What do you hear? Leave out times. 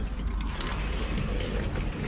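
Irregular rattling and clicking of a wheeled shopping trolley being pushed over a wooden floor, with plastic hangers clicking on a metal clothes rail.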